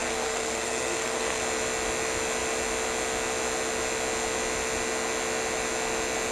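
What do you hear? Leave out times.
HVAC rotary-vane vacuum pump running with a steady hum while holding a deep vacuum, around 12 microns on the gauge.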